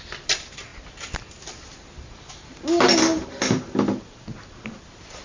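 A toddler's short vocal sound about three seconds in, with a couple of weaker ones just after, among light clicks and knocks of toys being handled.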